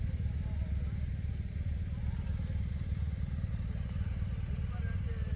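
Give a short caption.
BMW GS motorcycle's boxer-twin engine idling with a steady low rumble, with faint voices of people around it.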